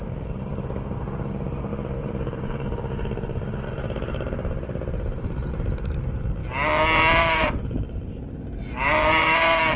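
A cow mooing twice, two long calls of about a second each, the second near the end, over a steady low background rumble.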